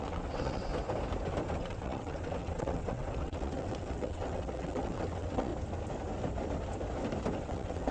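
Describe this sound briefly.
Rain pattering on a Subaru's roof and windows, heard from inside the car.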